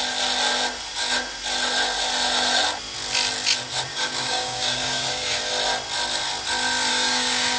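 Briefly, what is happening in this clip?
Bench grinder running with a wire wheel, a saw's brass handle screws held against it to scrub off rust and grime.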